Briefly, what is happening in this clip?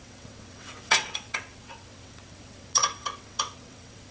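A few sharp metal clicks from handling parts.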